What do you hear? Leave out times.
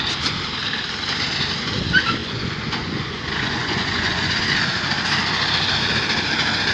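Distant farm tractor engine running steadily as it cuts wheat, with a continuous whirring hiss over the engine note.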